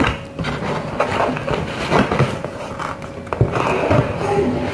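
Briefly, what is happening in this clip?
Cardboard cake box being handled and pried open by hand: light rustling and scraping with scattered small clicks and knocks.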